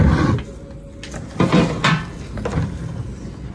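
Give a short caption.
Vegetables being dropped and placed by hand from a bowl into a foil roasting tray: irregular light knocks and rustles, with a few louder knocks.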